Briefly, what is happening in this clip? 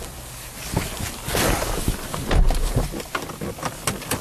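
Mercedes-Benz C300 BlueTEC Hybrid diesel-hybrid estate driving past on a road: steady tyre and engine noise, growing louder as the car comes near, with birds chirping.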